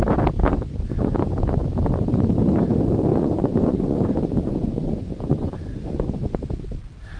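Wind buffeting the microphone in loud, uneven gusts of low rumbling noise on an exposed snow slope.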